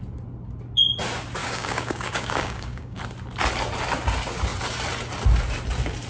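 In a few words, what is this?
plastic bag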